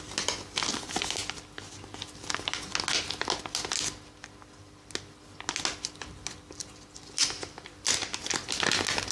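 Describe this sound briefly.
Paper wrapping crinkling and rustling as it is unfolded from around a coiled cable, in several bursts with short pauses between.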